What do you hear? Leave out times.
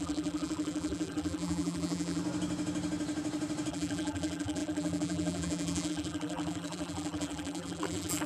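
A steady machine hum at one even pitch, like a motor or engine running.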